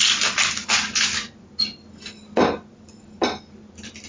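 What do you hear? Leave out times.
Aluminium foil crinkling and rustling in irregular bursts as hands press and rub raw chicken thighs on a foil-lined tray.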